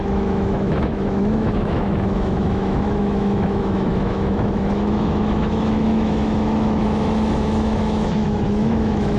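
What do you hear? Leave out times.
Performance powerboat engine running at speed, a steady loud drone whose pitch shifts slightly now and then, with wind rushing over the open cockpit.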